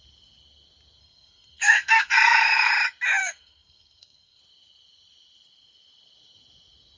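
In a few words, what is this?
rooster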